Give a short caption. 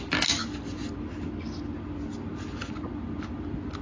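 Plastic parts of a take-apart toy dinosaur being handled and fitted together.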